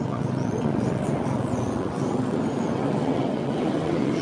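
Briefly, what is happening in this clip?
Steady low hum of a motor vehicle's engine running throughout.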